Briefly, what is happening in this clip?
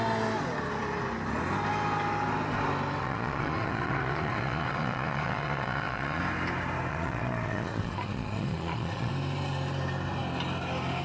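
Engine of a red tractor backhoe loader running while it digs.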